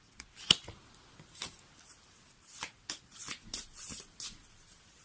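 Fortune-telling cards being handled: a scatter of soft flicks and rustles of card stock, the sharpest about half a second in.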